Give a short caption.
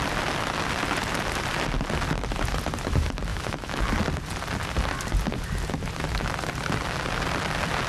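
Steady rain falling, an even dense hiss.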